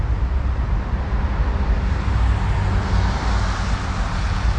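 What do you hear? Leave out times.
City road traffic: a steady rumble of engines and tyres.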